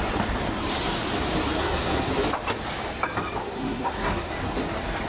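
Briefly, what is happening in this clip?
Heritage train running on the rails, heard from aboard, with a rumble and clatter of wheels as it slows along a station platform.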